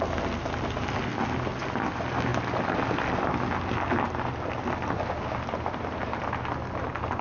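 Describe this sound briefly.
Pickup truck towing a tandem-axle dump trailer rolling slowly past on a gravel driveway, its tyres crunching and crackling over the stones. A low engine hum opens it.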